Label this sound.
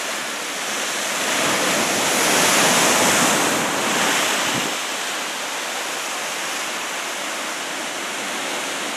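ocean surf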